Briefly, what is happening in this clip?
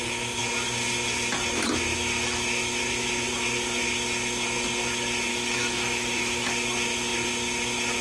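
Steady low mains hum.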